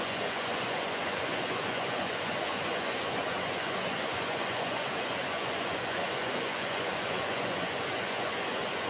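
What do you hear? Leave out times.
Waterfall pouring into a pool: a steady, loud rushing of falling water.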